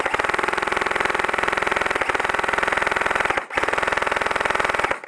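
Airsoft rifle firing on full auto, a fast even stream of shots: one long burst of about four seconds, a split-second break, then a shorter burst that stops shortly before the end.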